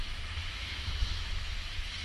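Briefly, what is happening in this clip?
Wind buffeting the microphone with a steady low rumble, over the hiss of skis sliding and scraping across snow, the scraping swelling several times.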